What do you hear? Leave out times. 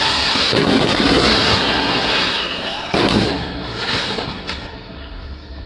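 Fireworks display.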